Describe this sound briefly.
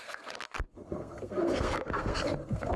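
Water sloshing and gurgling around a speargun-mounted camera, with irregular knocks and splashes as it moves between underwater and the surface.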